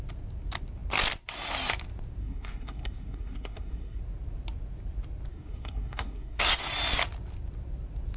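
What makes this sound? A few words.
power tool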